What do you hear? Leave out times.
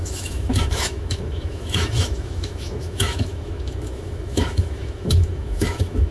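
Kitchen knife slicing dried mushrooms thinly on a wooden cutting board.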